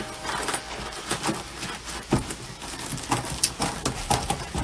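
Stiff deco mesh being folded and scrunched by hand, rustling and crinkling with many small irregular ticks and taps.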